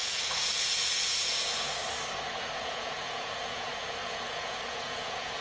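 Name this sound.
drill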